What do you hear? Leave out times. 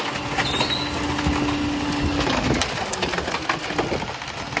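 Diesel engine and hydraulic packer of a Pak-Mor rear loader garbage truck running as the packer compacts construction and demolition debris in the hopper, with scattered cracks and clatter.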